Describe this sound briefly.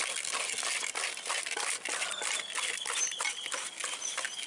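Hands scrubbing shelled snail meat with salt in a clay pot, a dense, fast crackling as the salt grinds against the slimy meat to strip off its slime.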